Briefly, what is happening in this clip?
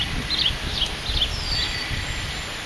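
Birds chirping outdoors: a quick run of short, falling chirps.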